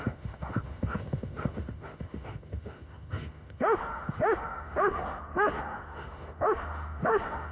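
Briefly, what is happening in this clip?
A dog barking in short single barks, about eleven in all.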